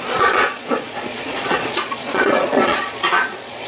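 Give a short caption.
Tap water running and splashing into a Yamada carbon steel wok in a stainless steel sink, with the wok knocking and clattering against the sink.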